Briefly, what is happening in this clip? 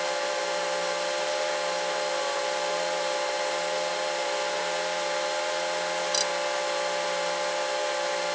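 Steady electrical hum made of several fixed tones, with a slow, soft pulsing underneath and a couple of faint ticks.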